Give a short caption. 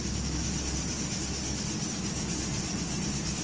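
Steady low hum and hiss of room tone.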